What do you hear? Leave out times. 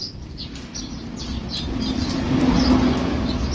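Small birds chirping repeatedly in short falling notes.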